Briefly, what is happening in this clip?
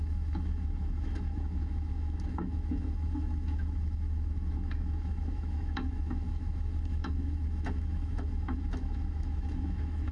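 Fishing boat's engine running steadily, a deep unbroken drone with a faint steady whine above it. Scattered sharp knocks and clicks come from work on deck.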